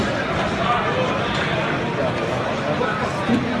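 Steady babble of many voices in a large indoor sports hall, with no one voice standing out.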